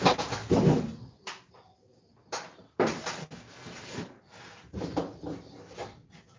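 Irregular rustling, bumps and knocks from handling things at a desk, with a couple of sharp clicks, as someone reaches down below the table.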